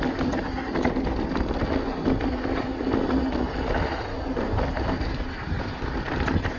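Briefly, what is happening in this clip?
Mountain bike rolling fast down a dry dirt and gravel track: steady tyre rumble with the bike rattling and knocking over the rough surface.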